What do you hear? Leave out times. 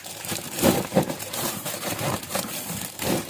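Plastic wrap and cardboard packaging crinkling and rustling as a wrapped electric room heater is slid out of its box.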